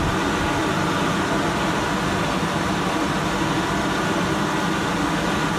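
A steady mechanical hum under an even hiss, with no change in level.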